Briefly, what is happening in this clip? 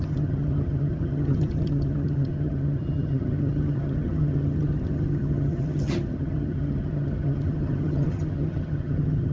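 Steady low rumble of a car driving along a road, with a few faint clicks.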